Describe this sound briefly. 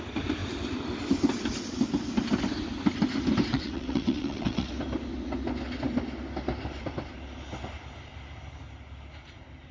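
SA131 diesel multiple unit passing close and running away along the line: a steady diesel engine hum under a run of sharp wheel clicks over the rail joints.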